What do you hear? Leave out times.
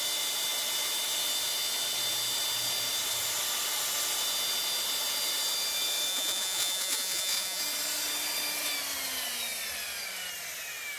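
Electric motor of a large 100 V power tool, rated about 20 A and roughly 1800 W, test-run.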